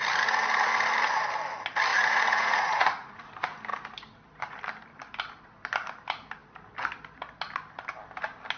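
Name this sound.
RC car motor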